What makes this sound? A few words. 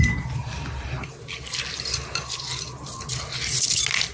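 minced meat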